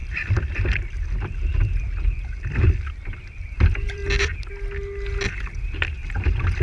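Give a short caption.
Water rushing and slapping against the hull of a Lintel IOM radio-controlled sailboat under sail, heard from a camera on its stern, with a steady low rumble and many short, sharp splashes of spray and chop hitting the boat.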